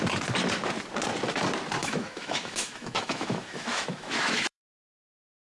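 A rapid run of knocks and bumps with rustling of cloth and bedding, as in a scuffle on a bed. The sound cuts off abruptly about a second before the end.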